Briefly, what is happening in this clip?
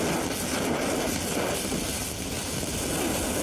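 Oxy-acetylene welding torch flame hissing steadily against thin steel plate.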